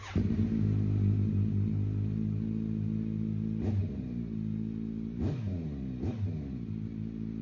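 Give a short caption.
Kawasaki Z900's inline-four running through a LeoVince LV10 Full Black slip-on exhaust.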